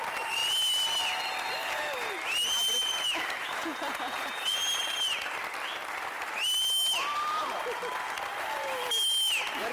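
A studio audience clapping and cheering. A shrill, high-pitched tone of about half a second sounds over it roughly every two seconds.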